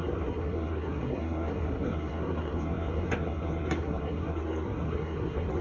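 2009 Orion VII Next Generation hybrid bus with a Cummins ISB 6.7 diesel and BAE HybriDrive running with a steady, loud low drone. Two short clicks half a second apart come about three seconds in.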